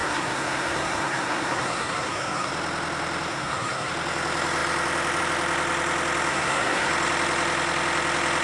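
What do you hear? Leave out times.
Engine of a 22W cable-tool drill rig running steadily at idle.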